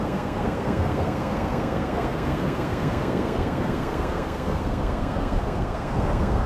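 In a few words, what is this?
rapids water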